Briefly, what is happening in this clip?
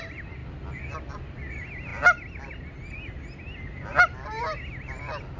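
Canada geese calling.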